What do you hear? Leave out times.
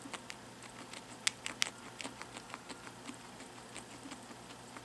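A guinea pig biting and chewing a strawberry held out on a fork: quick runs of small chewing clicks, with short pauses between the runs.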